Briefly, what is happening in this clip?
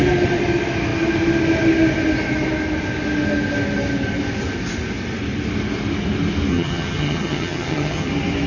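Sydney Trains Tangara double-deck electric train running along the platform.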